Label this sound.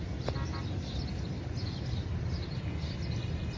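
ambience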